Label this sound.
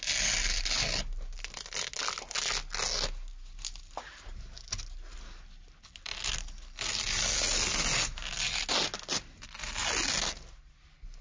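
Velcro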